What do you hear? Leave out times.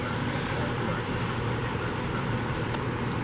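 Fire engine's engine running steadily.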